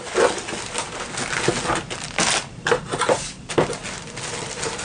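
Clear plastic resealable bag crinkling and rustling as it is handled and set down, in short irregular crackles.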